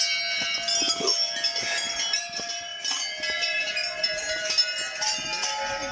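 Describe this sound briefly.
Metal temple bells rung over and over by many hands, their overlapping ringing tones renewed by frequent strikes.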